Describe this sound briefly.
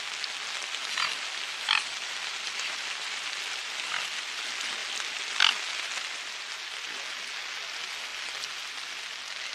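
Steady rain falling on lake water, a continuous hiss, with a handful of short, sharp calls from the swans and ducks on the water standing out.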